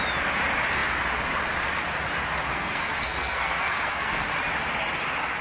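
Outdoor street ambience: a steady hum of road traffic and pedestrians, with a few faint bird chirps. The sound starts to fade out near the end.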